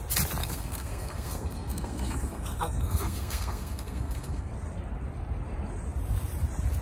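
Footsteps on leaf litter and wood chips, with scattered sharp clicks and a steady low rumble underneath.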